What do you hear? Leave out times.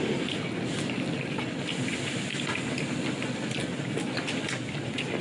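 A person chewing tender boiled chicken, biting meat off the bone with small wet clicks and smacks of the mouth, over a steady low background noise.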